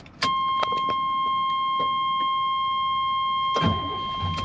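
A key clicking into the ignition of a 1989 Chevrolet Scottsdale pickup, then a steady, single-pitched warning tone from the dash as the key is turned on. Near the end the engine cranks briefly, catches and settles into a low idle under the tone.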